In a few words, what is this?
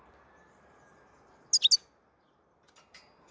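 goldfinch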